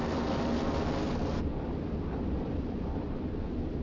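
Steady low rumble with a wind-like hiss over it; the hiss cuts off suddenly about one and a half seconds in, leaving the low rumble.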